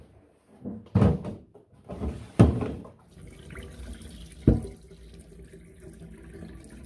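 A few loud knocks and thumps as plastic and appliance parts are handled, then water poured steadily from a plastic container into a stainless steel sink.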